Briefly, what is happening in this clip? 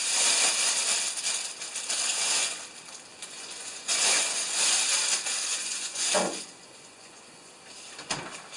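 Kitchen handling sounds.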